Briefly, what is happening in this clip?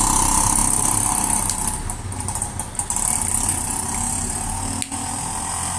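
Scattered light clicks and taps as a faulty IFB washing machine door lock switch, one that no longer locks, is handled and prodded with a screwdriver. A steady low hum runs underneath.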